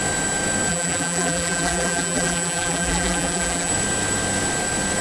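SA319B Alouette III helicopter in steady flight, heard from on board: its Turbomeca Astazou turboshaft and rotor give a constant rush with a steady high whine.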